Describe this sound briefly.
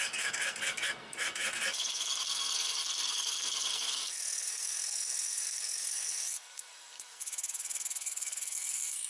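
Flat hand file rasping across the steel bevel of a knife blade clamped in a vise, in strokes of varying length.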